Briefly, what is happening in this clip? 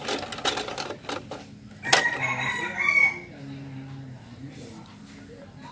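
A mini hi-fi's three-disc CD changer mechanism clicking and whirring as it changes discs.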